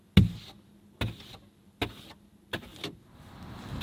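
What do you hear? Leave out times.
A snow scraper clearing a snow-covered car windshield, heard from inside the car.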